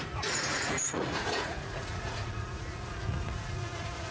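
Aluminum gangway ramp clattering and scraping on a floating dock as it is shifted into place, with a brief high metallic squeal about half a second in. After that a steady low rumble continues.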